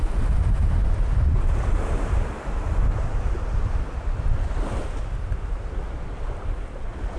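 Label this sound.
wind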